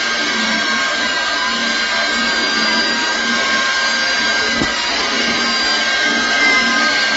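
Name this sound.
machine hum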